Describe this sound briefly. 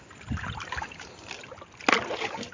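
Shallow river water splashing and sloshing as a hand fishing net is swept through it and lifted out.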